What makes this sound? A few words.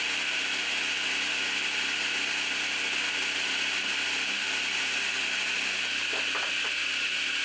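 table saw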